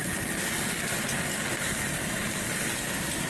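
Burgers and a pork chop steak sizzling over flaring flames on an open gas grill: a steady hiss with a few faint crackles.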